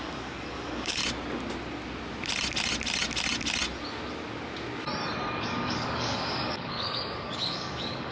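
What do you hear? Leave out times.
Smartphone camera shutter clicks.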